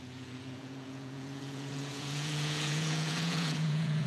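Auto Union Type C's supercharged V16 engine pulling hard as the car drives past, its note rising slowly and growing louder. A little before the end the sound breaks off sharply to a lower, steadier engine note.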